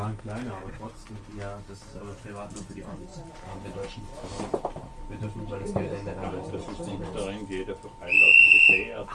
train from munich to rosenheim, passengers
passengers talking in the train, especially two army conscripts reflecting on their work. recorded june 6, 2008. - project: "hasenbrot - a private sound diary"
Vaterstetten, Germany